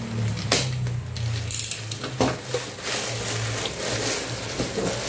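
Clear plastic wrap around a boxed compressor hose crinkling and rustling as it is handled, with sharp crackles about a half and two and a half seconds in, over a steady low hum.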